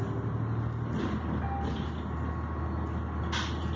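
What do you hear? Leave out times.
City bus engine running steadily, heard from inside the cabin.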